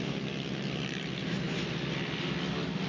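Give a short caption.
Lamborghini Gallardo's V10 engine running at low speed.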